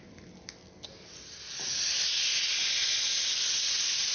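A masala-coated tilapia shallow-frying in hot oil with curry leaves, sizzling loudly and steadily. The sizzle rises quickly about one and a half seconds in, after a few faint pops from the oil.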